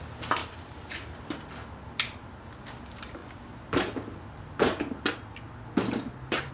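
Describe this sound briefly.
Irregular sharp clicks and knocks, about a dozen, as starting fluid is lit at a snowblower tire to try to seat its bead.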